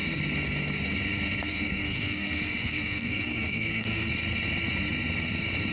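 Small wood fire in a metal fire pit burning with a low rumble and a few sharp pops, the loudest about three and a half seconds in, over a steady high chirring of insects.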